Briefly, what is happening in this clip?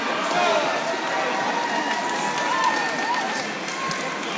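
Crowd chatter: many overlapping voices in a large hall, steady throughout.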